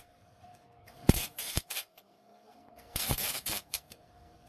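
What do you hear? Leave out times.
MIG welder stitch-welding a thin sheet metal patch into a car's trunk floor.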